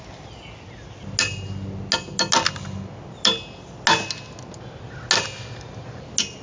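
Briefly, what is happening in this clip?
Test bars of wood and PETG-CF 3D-printed plastic being twisted to failure with a torque wrench.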